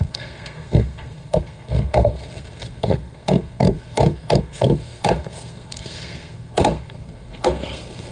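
Strap wrench tightening a PVC bulkhead fitting into a plastic tank wall: a run of sharp, irregular clicks and creaks as the fitting is turned in short pulls, with two louder clicks near the end.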